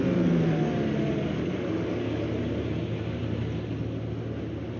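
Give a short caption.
John Deere self-propelled forage harvester and the tractor hauling the silage trailer alongside, running steadily while chopping maize for silage.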